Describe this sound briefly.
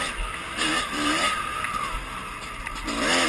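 Dirt bike engine revving up and down through the gears as it rides a rough trail, with knocks and clatter from bumps over a steady rushing noise.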